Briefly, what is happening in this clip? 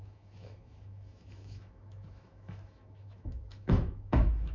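Household objects being handled: light clicks and knocks over a low steady hum.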